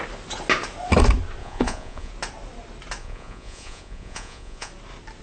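Handling knocks and clicks as the camera is moved. The loudest is a dull thump just over half a second in, followed by a few sparse, faint clicks.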